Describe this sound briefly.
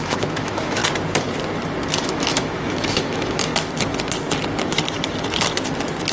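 Stiff card-stock paper craft being handled, bent and folded, its die-cut pieces being pushed out, giving irregular sharp clicks, snaps and rustles over a steady background hum.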